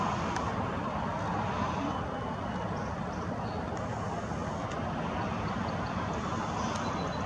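Steady background noise of road traffic, an even wash of sound with no distinct events.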